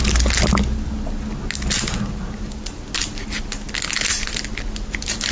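Knife blade slitting and scraping plastic shrink wrap off a small cardboard card box, in short scattered scratches and crinkles.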